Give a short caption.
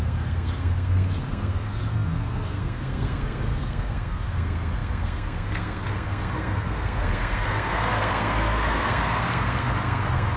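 Steady low rumble of a vehicle running.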